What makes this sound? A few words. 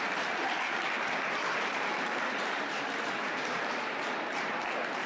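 applause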